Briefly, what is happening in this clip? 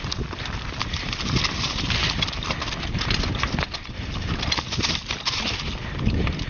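Downhill mountain bike clattering over a rough, rocky trail at speed: a dense, uneven run of knocks and rattles from the frame, chain and tyres, with wind rumbling on the camera's microphone.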